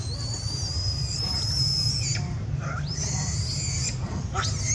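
Macaque giving high, thin distress cries: a long, steady wail of about two seconds that starts with an upward slide, then a shorter cry of about a second, and a brief one near the end. These are the sad pleading cries of a monkey asking for its baby back.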